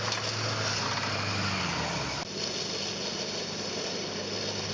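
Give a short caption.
Pickup truck engine running steadily under load as it pushes a front-mounted grader along a gravel dirt road, over the constant scrape and crunch of gravel under the blade and tyres. The engine's pitch shifts suddenly a few times.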